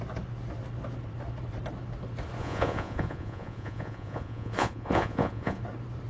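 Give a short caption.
Plastic snap-fit clips of an LG 32-inch monitor's back cover clicking and cracking loose as the case is pried apart by hand.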